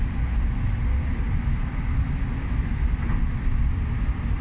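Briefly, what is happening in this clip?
Train running at speed: a steady low rumble.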